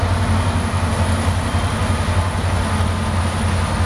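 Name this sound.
freight train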